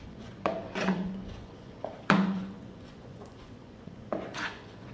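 A spoon and a chicken bone clinking against a plate as food is scraped and picked over. Several sharp clinks, the loudest a little past two seconds in, the strongest leaving a short low ring.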